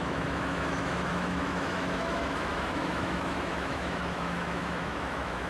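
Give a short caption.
Steady outdoor rumble of road traffic mixed with the faint low hum of a double-deck electric regional train approaching slowly in the distance.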